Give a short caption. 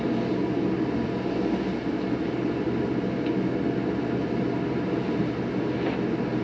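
Truck-mounted Tarrant leaf vacuum unit running steadily, a continuous engine-and-fan drone as it sucks up and shreds leaves.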